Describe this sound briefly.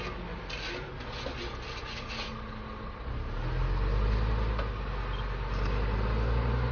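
Diesel engine of an articulated dump truck working hard while it tips a load of sand.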